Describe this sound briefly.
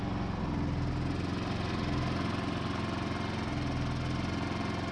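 Predator 3500 inverter generator's single-cylinder four-stroke engine running steadily at its low eco-throttle idle.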